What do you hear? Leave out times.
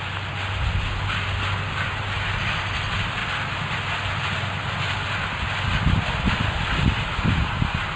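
Outdoor field ambience: wind rumbling on the microphone over a steady hiss.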